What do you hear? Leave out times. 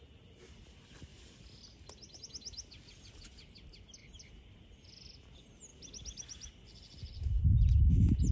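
Songbirds chirping and trilling in short repeated phrases throughout, over a faint steady high hiss.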